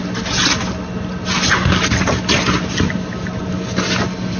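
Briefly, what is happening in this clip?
Puppies and a small dog scuffling and tumbling on bedsheets: irregular rustles and soft scrapes of paws and bodies on the fabric.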